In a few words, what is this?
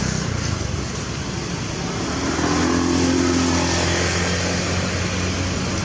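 motor vehicle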